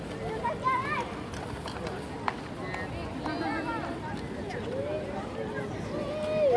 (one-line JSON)
{"title": "Nida, Lithuania - Nida Centre Sculpture", "date": "2016-08-01 20:59:00", "description": "Recordist: Saso Puckovski. Centre of Nida, public park, the recorder was placed on top of the metal sculpture on a usual day. Random tourists, people walking, bikes. Recorded with ZOOM H2N Handy Recorder, surround mode.", "latitude": "55.31", "longitude": "21.01", "altitude": "4", "timezone": "Europe/Vilnius"}